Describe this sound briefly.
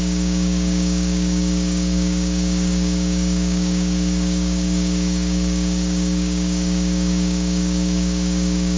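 Steady electrical mains hum with its overtones and faint hiss, unchanging throughout. No other sound.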